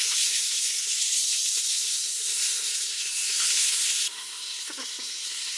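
Peeled boiled eggs rubbed with turmeric and salt sizzling loudly as they go into hot oil in an aluminium pot. The sizzle eases about four seconds in, and a spatula stirs them near the end.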